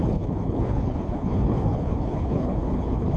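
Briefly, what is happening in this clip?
Motorcycle riding at speed with heavy wind noise on the microphone.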